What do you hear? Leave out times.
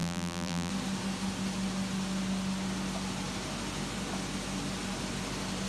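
Machinery in a puffed-rice mill running steadily: an even, loud hum built on one strong low tone.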